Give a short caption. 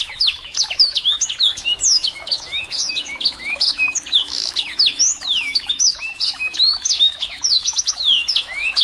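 Small songbirds chirping rapidly in dense, overlapping runs of high, thin notes.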